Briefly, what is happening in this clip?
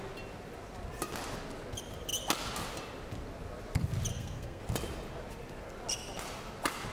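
Badminton rally: irregular sharp racket strikes on the shuttlecock and footfalls and shoe squeaks on the court floor, echoing in a large hall.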